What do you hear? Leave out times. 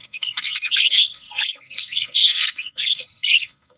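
Budgerigars chattering in a nest box: a dense, rapid run of high chirps and calls with only brief gaps.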